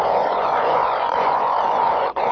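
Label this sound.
frog chorus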